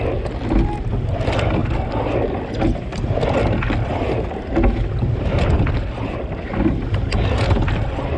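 Single racing scull underway at race pace: the oar blades splash into and out of the water with each stroke, about every second and a half, over water rushing past the hull and wind rumbling on the microphone.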